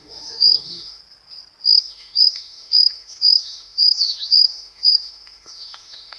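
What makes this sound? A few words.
cricket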